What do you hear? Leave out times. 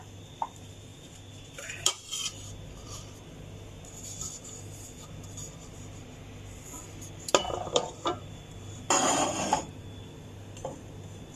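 Spatula scraping and knocking against a speckled stone-coated nonstick frying pan as a soufflé pancake is loosened and turned over.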